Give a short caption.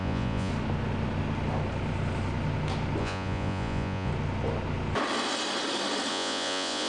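A compact excavator's diesel engine runs steadily.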